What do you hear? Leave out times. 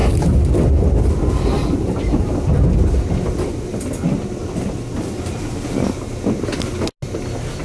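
A 201 series electric train running, heard from inside the car.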